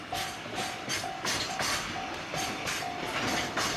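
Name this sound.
freight train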